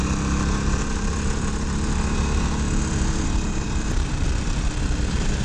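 Motorcycle engine running while under way, with wind rushing over the microphone.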